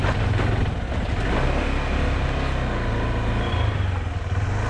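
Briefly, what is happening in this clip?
Motorcycle engine running steadily while riding along a dirt road, its pitch shifting a little with the throttle, over a constant low rumble.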